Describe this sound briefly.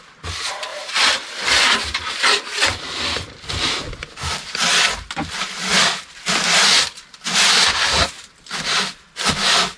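Straw broom sweeping wooden planks.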